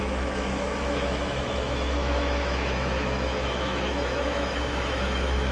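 Car engine idling with a steady deep rumble.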